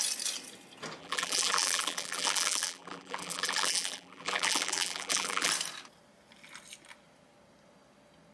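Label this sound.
ice dispenser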